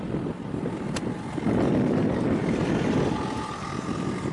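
Wind buffeting the microphone over a low rumble from distant ship and tug engines. It grows louder for a couple of seconds from about a second in, and a faint steady tone sits above it near the middle.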